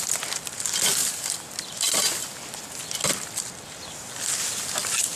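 Cold Steel Special Forces shovel's sharpened steel blade chopping into dry ground, about one strike a second: four hard strikes, then lighter ones near the end.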